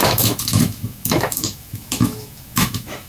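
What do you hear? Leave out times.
Irregular clicks and knocks of a cordless chainsaw's plastic body and steel guide bar and chain being handled and fitted together on a wooden tabletop.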